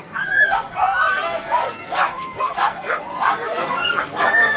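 A pack of Greenland sled dogs whining and yelping together, many short rising and falling cries overlapping without a break: restless dogs eager to run.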